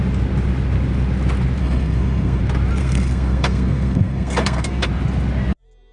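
Airliner cabin noise: a steady low drone of the jet engines and rushing air, with a few sharp clicks about three and a half to four and a half seconds in. It cuts off abruptly near the end.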